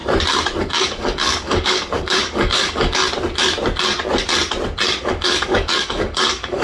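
Manual kitchen food chopper being worked in quick repeated strokes, about two a second, its blades clattering through whole water chestnuts.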